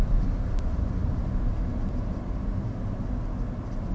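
Car driving on a city road, heard from inside the cabin: a steady low rumble of engine and tyre noise.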